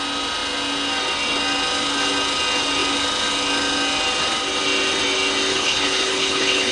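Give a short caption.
Wire-feed welder's drive motor running steadily, feeding flux-core wire through the gun, with a regular pulsing under a steady whir.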